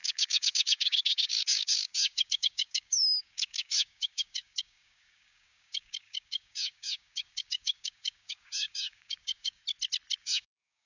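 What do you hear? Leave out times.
Sedge warbler singing.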